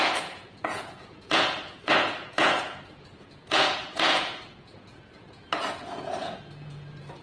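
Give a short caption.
Kitchen knife chopping vegetables on a plastic cutting board.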